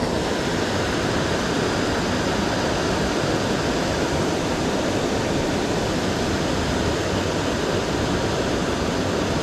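Steady, even rushing of a small waterfall pouring into a river pool.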